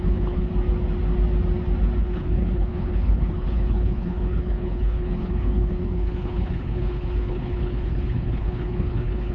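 A large ferry's machinery runs with a steady low rumble and one constant mid-pitched hum over it.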